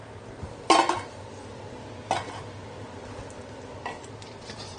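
Raw garlic sizzling gently in oil in a wok over low heat, infusing its fragrance into the oil. The garlic is stirred, with three short clinks of a utensil against the wok about a second, two seconds and four seconds in.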